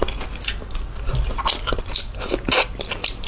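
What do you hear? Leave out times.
Close-up eating sounds of lobster in spicy sauce: crunchy biting and chewing, with many sharp clicks of shell being bitten and cracked.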